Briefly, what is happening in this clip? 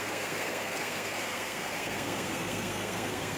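Muddy floodwater rushing in a steady, churning torrent along a road edge.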